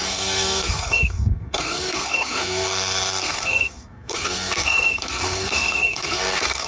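Johnson Electric starter motor from a Kohler Courage engine, bench-run off load in several short bursts: an electric whine that sweeps up as it spins up, with sharp clicks between runs. It spins freely and responsively, a sign that the motor's internals are fine and that the slipping lies in the Bendix gear under load.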